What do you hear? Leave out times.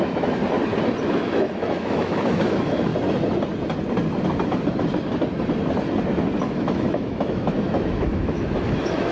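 A train rolling past close by, its steel wheels clattering on the rails in a continuous loud rumble that lasts throughout.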